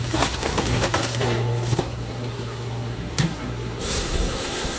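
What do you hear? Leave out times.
Food-preparation sounds over a steady low hum.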